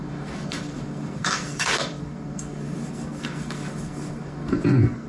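Handling noise from a smartphone being moved and put down: a few light clicks and taps, then a dull thump about five seconds in as it is set down, over a steady low hum.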